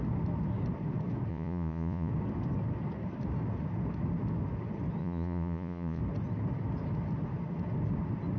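Steady cabin noise inside a Boeing 737-900 in flight on approach: a low rumble of airflow and its CFM56 turbofan engines, with a faint steady hum.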